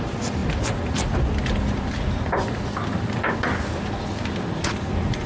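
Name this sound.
applause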